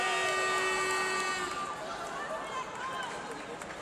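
Several people shouting and calling out over one another, with two long held calls in about the first two seconds, then looser, quieter shouting.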